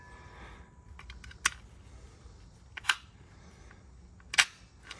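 Clip-on detachable pan handle clicking as it is handled: three sharp clicks about a second and a half apart, with a few lighter ticks, just after a stainless steel frying pan's faint ring dies away at the start.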